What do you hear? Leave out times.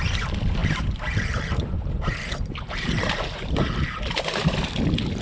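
Wind buffeting the microphone in a steady low rumble, over water slapping around a small boat.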